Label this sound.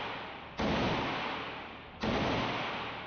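handgun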